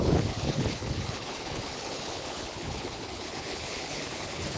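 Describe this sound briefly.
Typhoon wind gusting and buffeting the microphone.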